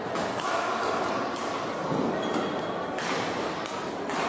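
Badminton rally: rackets striking the shuttlecock in a quick run of sharp hits, roughly one a second, over a steady murmur of spectators in a hall.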